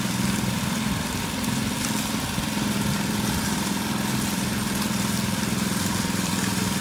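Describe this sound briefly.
Small petrol engine of a walk-behind power trowel (helicopter trowel) running steadily as it floats a fresh concrete slab.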